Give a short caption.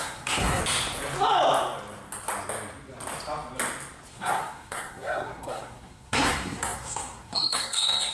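Table tennis rallies: the ball clicking sharply against the bats and the table in quick runs of hits, with short breaks between points.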